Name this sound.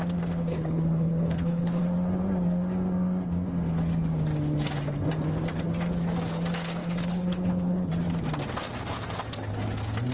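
rally car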